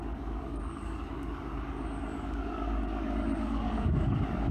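XPT diesel power car approaching, a low engine and rail rumble slowly growing louder. Two short low thuds near the end.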